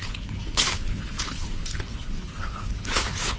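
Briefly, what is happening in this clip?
Mukbang eating sounds from king fish curry and rice: chewing, with many short irregular clicks throughout, over a steady low hum.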